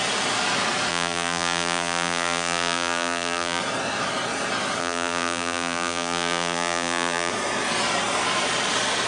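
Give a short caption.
Handheld gas torch burning with a steady hiss as its flame heats a heat-shrink boot over a coax cable splice.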